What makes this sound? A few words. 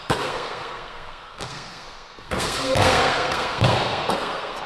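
basketball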